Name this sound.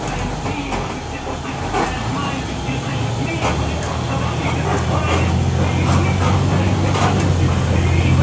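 school bus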